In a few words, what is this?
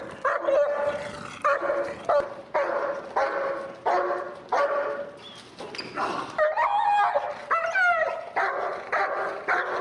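dog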